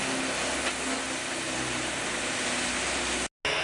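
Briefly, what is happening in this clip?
Morbark tub grinder running under load: its diesel engine and the turning tub grinding brush and wood debris make a steady, heavy mechanical din.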